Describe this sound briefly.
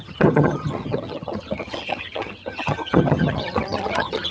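Domestic chickens clucking.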